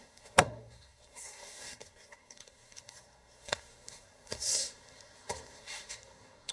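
A cardboard pizza box is handled and opened, with one sharp knock about half a second in. Scattered light clicks and a brief rustle follow as hands dig through the pizza.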